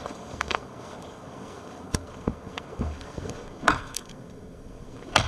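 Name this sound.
hatchet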